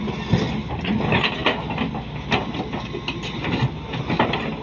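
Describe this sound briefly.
SANY SY220C hydraulic excavator working rock.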